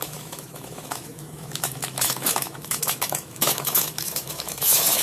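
Plastic snack packet crinkling and crackling as it is handled and opened, with the loudest rustle near the end.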